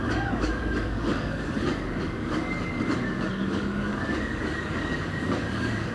Hawick, Scottish Borders, UK - Hawick Common Riding - Drum & Fife Recording
The Hawick Common Riding festival celebrates the capture of an English Flag in 1514 by the youth of Hawick at a place called Hornshole, as well as the ancient custom of riding the marches or boundaries of the common land. The day begins at 6am with the Drum & Fife band setting out past the Church, playing loudly to "rouse the town". This is the sound of the situation as they passed us beside the Church. There is a nice acoustic, because the sounds of the band passing reflect off the walls of the buildings opposite the church. Recorded with Naiant X-X mics with little windjammers on them, held about a foot apart.
Scotland, United Kingdom, 7 June 2013